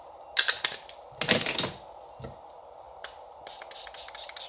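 Plastic clicks and knocks as an ink pad is handled and pressed onto a clear acrylic stamping block, then a quick run of short spritzes from a small spray bottle misting water onto the card.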